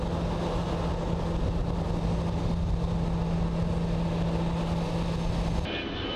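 Jet airliner engines running: a steady loud drone with a constant low hum. About five seconds in it changes abruptly to a higher, whining jet engine sound.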